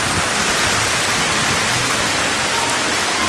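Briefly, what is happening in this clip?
Several fountain jets splashing steadily into a shallow pool, an unbroken rushing of water.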